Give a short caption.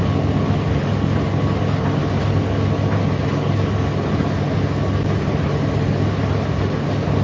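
Indesit IDC8T3 8 kg condenser tumble dryer running mid-cycle with a steady low motor hum.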